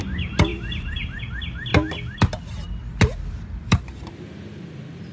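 A long-handled metal plier tool knocks and pries at the rim and lid of a metal paint can, trying to lever it open, with six sharp metallic clinks over about five seconds. A rapid run of high, falling chirps sounds behind the first few.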